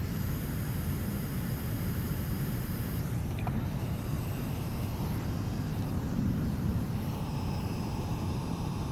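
Steady hissing noise, with one faint click about three and a half seconds in.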